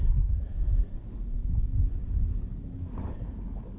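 Wind buffeting the microphone: an uneven low rumble in gusts, strongest in the first two seconds, then easing.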